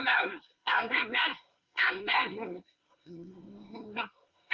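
A six-week-old puppy barking: high-pitched yapping barks in quick runs of about three, with a short low growl about three seconds in.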